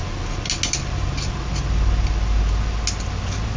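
Small sharp clicks and taps of a screwdriver and small carbon-fibre parts being handled on a workbench: three close together about half a second in, then single clicks later, over a low rumble in the middle.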